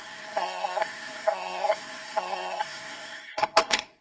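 Telephone busy-signal tone, raised in pitch by the speed-up: two pitches beeping together, on and off about once a second, four times. A few sharp clicks come near the end, then it cuts off to silence.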